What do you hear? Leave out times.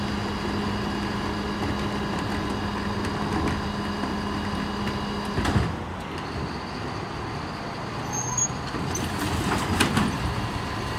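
Mercedes-Benz Econic bin lorry running while stationary.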